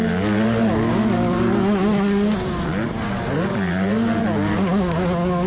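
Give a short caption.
2022 Yamaha YZ125's single-cylinder two-stroke engine under hard riding on a motocross track, its pitch climbing and dropping again and again with throttle and gear changes, heard from a camera mounted on the bike.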